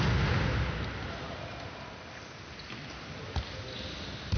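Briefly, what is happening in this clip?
Heavy thuds of wrestlers' bodies hitting a wrestling mat.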